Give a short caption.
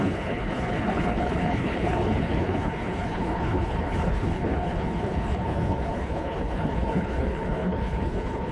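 Running noise heard inside a Keikyu 1500-series electric train motor car with Mitsubishi GTO-VVVF traction control: steady noise of wheels on rails with a constant whine.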